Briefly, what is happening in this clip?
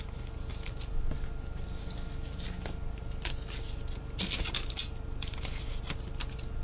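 Baseball trading cards being handled on a tabletop: many short rustles, slides and taps as cards are gathered and stacked, over a steady low hum.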